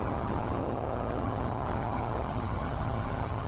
Soundscapes > Nature
Frogs, cows , road on January Sunday 01/16/2022
sound of frogs and cows
cows, field-recording, winter, frogs